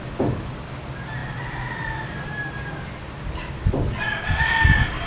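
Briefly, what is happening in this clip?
West Highland white terrier puppy whining in high-pitched squeals.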